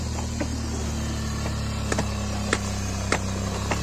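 Motorcycle engine running at low, steady revs as the bike crawls over loose rock, with about half a dozen sharp knocks and clacks at irregular intervals from stones and the bike jolting over them.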